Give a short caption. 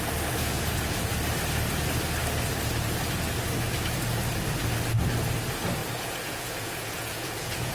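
Torrential rain pouring down steadily.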